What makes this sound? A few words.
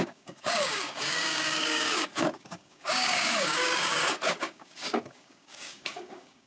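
drill-driver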